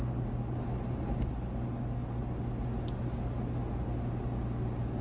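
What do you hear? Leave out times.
Road noise inside a moving car's cabin on a highway: a steady low drone of engine and tyres.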